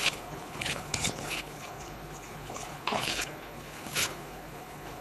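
About six short snips and rustles: wool yarn being handled and the crochet thread cut with scissors.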